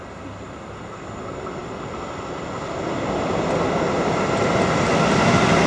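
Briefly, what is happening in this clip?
Freight train passing close by.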